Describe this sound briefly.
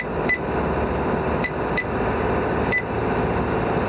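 Fire engine driving at speed, heard from inside the cab: a steady engine and road noise.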